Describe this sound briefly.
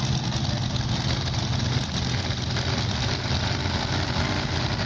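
Several monster truck engines, just fired up, running together at idle in a loud, steady din.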